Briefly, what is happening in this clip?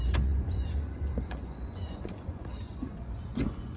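Stainless steel drip rail molding being pressed and clipped onto a car's roof rail by hand.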